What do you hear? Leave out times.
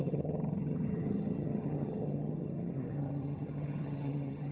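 Several motorcycles and motor scooters riding past one after another, engines running.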